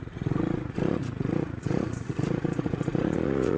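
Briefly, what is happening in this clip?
Race-spec Yamaha Mio scooter's carburetted engine running choppy and uneven at low revs.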